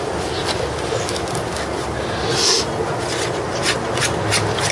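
Gloved hands twisting the cap off a metal can of tire bead sealer: soft rubbing with a louder short scrape about two and a half seconds in, then a few small clicks.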